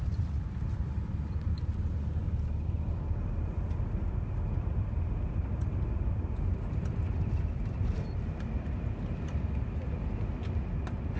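Steady low rumble of a sleeper bus's engine and road noise, heard from inside the cabin.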